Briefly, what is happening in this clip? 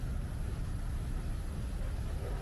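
Steady low rumble of outdoor city ambience.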